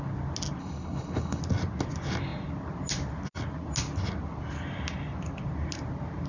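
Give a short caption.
Small paper die-cuts being handled and laid on a cardstock card on a craft mat.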